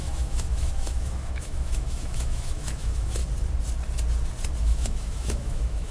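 A crochet hook working two strands of acrylic yarn into chain stitches: soft rustling ticks, about three a second, as the yarn is pulled through each loop, over a low steady hum.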